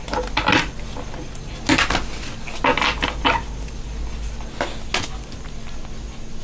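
Tarot cards being shuffled by hand, with a series of sharp clicks as the deck's edge knocks on the table top and cards slap together.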